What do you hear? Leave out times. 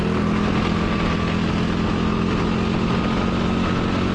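Go-kart engine running steadily under load, with a thin high whine above it.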